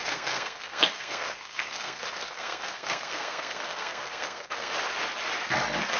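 Plastic packaging crinkling and rustling as bundles of mesh jewelry bags are handled and stacked, with a sharper crackle about a second in.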